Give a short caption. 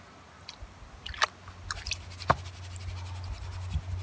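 Green plastic gold pan being dipped and swirled in a tub of water to wash the light sand off the top: scattered small splashes, drips and ticks of wet sand and gravel in the pan.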